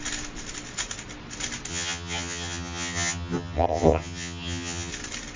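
Rapid clicking and rattling of a speed cube being turned, as when a 3x3 is scrambled, broken about three and a half seconds in by a heavier knock as a cube cover is set down over a cube.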